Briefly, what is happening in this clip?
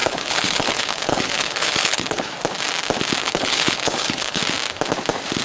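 Consumer fireworks cake firing shot after shot. Many sharp pops and bangs follow closely on one another, with a hiss between them.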